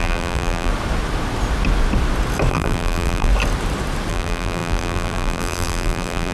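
A few light clicks and knocks from a spinning reel and rod being worked from a kayak while a hooked carp is played, over a low steady rumble. The clicks come mostly in the middle, a close pair among them.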